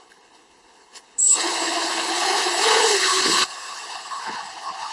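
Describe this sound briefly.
A 225 mm FPV racing quadcopter's brushless motors and propellers whining, the pitch rising and falling with the throttle, in several short clips cut together.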